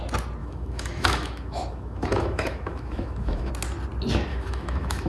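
A sword blade slicing and scraping through packing tape on a cardboard box, with the cardboard flaps creaking and tapping: irregular short scrapes and clicks, a few a second.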